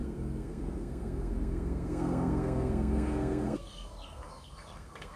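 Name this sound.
pouring liquid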